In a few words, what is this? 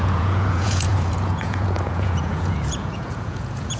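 hum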